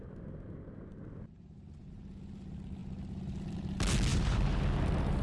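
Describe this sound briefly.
Motorcycle engine running, with heavy wind rumble on the microphone.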